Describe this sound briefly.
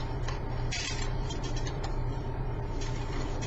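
White cardstock box being folded and handled: short, scattered papery crinkles and taps.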